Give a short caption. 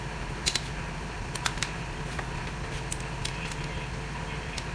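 Torque wrench ratcheting and clicking in scattered sharp ticks as the main bearing cap bolts of a Suzuki K6A block are tightened to 45 lb-ft.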